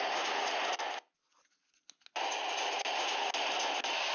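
Reely Truck Sound simulator module playing a simulated truck engine through its small speaker, very loud, with a sound quality the tester finds poor. It cuts out about a second in, with a couple of clicks in the gap, and starts running again about a second later.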